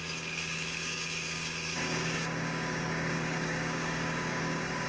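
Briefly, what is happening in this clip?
Fishing boat's engine running steadily, heard from on board.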